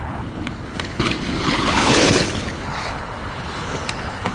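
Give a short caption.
Mountain bike tyres rolling and skidding over a dirt trail covered in dry leaves as riders pass the camera, with a few short louder rushes as a bike comes close, over a steady outdoor hiss.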